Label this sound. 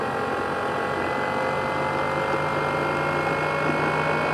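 laptop fan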